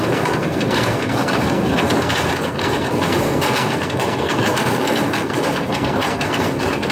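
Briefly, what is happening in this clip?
Mine train cars rattling and rumbling along the rails inside a rock tunnel, a dense, unbroken clatter of wheels on track on a bumpy ride.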